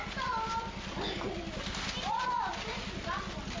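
Children's voices, a few short high-pitched calls and chatter, over a steady low hum.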